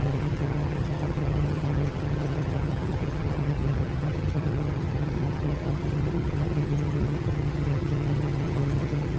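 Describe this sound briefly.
Steady low drone of a moving road vehicle: engine and road noise, unbroken throughout.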